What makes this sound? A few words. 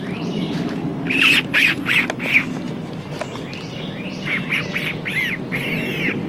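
animal calls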